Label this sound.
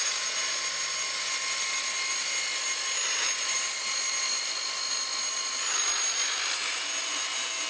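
belt sander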